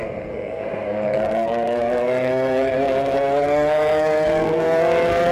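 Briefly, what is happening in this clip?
Vintage direct-drive racing kart's two-stroke engine heard onboard at full throttle, its pitch climbing steadily along a straight.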